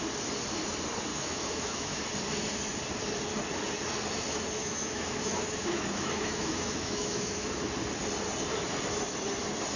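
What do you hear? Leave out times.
Covered hopper cars of a freight train rolling past on a curve: steady wheel-on-rail rumble and clatter, with faint high wheel squeal now and then.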